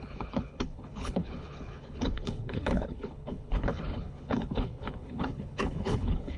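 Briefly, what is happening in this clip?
Hands working a plastic interior car trim panel and seatbelt webbing: scattered clicks, taps and small knocks of the plastic as it flexes.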